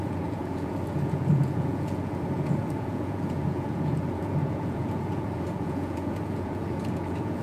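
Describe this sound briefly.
Steady low room hum.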